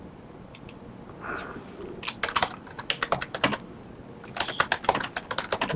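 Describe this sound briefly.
Typing on a computer keyboard.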